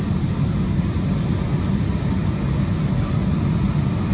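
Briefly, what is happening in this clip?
Steady cabin noise inside an Embraer 175 airliner in flight: the drone of its General Electric CF34-8E turbofan engines and the rush of air past the fuselage, heavy in the low rumble, with a faint steady whine above it.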